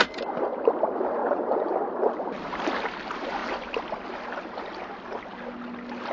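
A sharp click, then a steady crackling wash of moving water that grows hissier about two and a half seconds in.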